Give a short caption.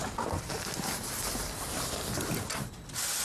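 People moving about: footsteps and rustling.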